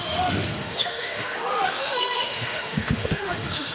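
A basketball being dribbled on a hardwood court, with a few thumps of the ball close together about three seconds in and sneakers squeaking, over arena crowd chatter.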